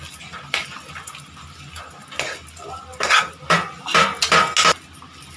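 A metal utensil knocking and scraping against a cooking pan while a potato filling is mashed and mixed. A few single knocks come first, then a quick run of louder clatters about three and a half to four and a half seconds in.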